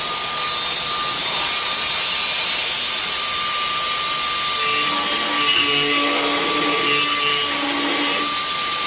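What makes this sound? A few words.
die grinder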